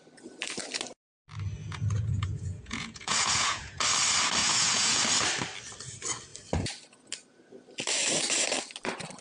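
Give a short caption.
Hand-tool work on an olive-wood board: separate stretches of scraping and rubbing as a template is marked out and fixed with a screw.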